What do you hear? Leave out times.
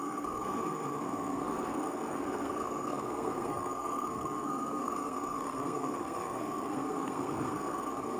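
Hwacheon VT 4500 vertical turning lathe turning a large SM490A steel ring at an 18 mm depth of cut with coolant flowing: steady cutting noise over a machine hum.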